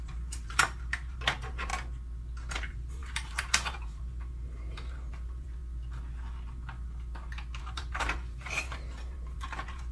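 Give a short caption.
Irregular light clicks and taps as hands move wires and handle the plastic and metal parts inside an opened DLP projector chassis, a few of them sharper, over a steady low hum.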